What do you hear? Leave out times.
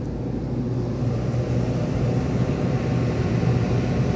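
A car driving past close by.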